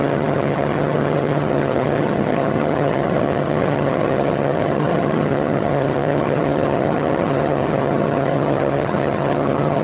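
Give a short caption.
Steady jet-engine and rushing-air noise inside an airliner cabin during the climb after takeoff.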